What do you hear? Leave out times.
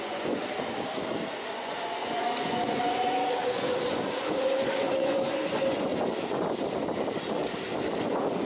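JR West 207 series electric train pulling away from the platform.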